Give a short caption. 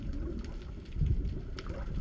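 Water noise heard underwater through an action-camera housing: a muffled low rumble with irregular soft thumps and scattered clicks as the camera moves through the water.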